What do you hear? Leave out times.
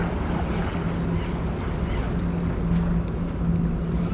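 Steady low hum of a vessel's engine, with small waves lapping and splashing on the rocks and some wind on the microphone.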